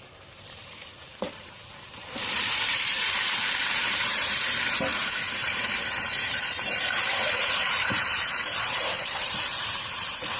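Raw chicken pieces going into hot mustard oil and fried spice paste in a steel kadai. They burst into a loud sizzle about two seconds in, which fades slowly, while a metal spatula stirs with occasional knocks against the pan.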